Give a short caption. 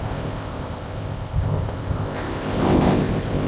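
Sea waves breaking against coastal rocks.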